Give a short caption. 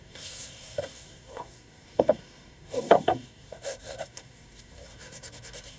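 Graphite pencil sketching on paper: many short scratchy strokes as an ellipse is drawn freehand.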